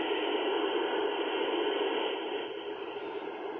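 Icom IC-705 transceiver's speaker giving a steady hiss of receiver noise, cut off above and below like a speech passband, easing slightly in the last second.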